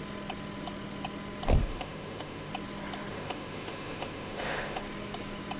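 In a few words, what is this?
car flasher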